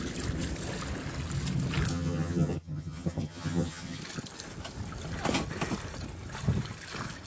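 Wind buffeting the microphone over the water, then after a sudden cut, plastic oars of an inflatable dinghy dipping and splashing in choppy water, with a few sharp splashes.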